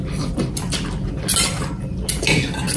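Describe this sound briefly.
Metal spoons and forks clinking and scraping against ceramic soup bowls as pho is eaten: scattered light clinks throughout.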